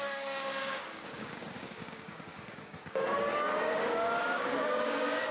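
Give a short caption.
Historic 1970s Formula One cars' Cosworth DFV V8 engines running at high revs, the pitch climbing and dropping through gear changes.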